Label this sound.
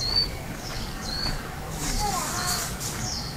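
bird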